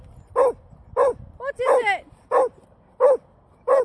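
A dog barking over and over at a steady pace, about seven barks, roughly one and a half a second.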